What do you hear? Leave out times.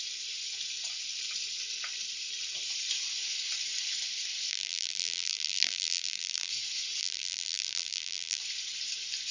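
Beef short ribs sizzling in hot oil in a stainless steel pan as they are laid in with tongs to sear.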